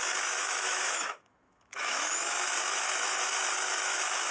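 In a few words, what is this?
hedge trimmer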